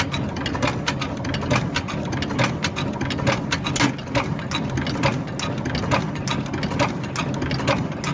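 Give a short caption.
Rasch RUEA2 Neapolitan wrapping machine running with the outer wrap fed from a stack, its mechanism making a rapid, steady clatter of small clicks and ticks.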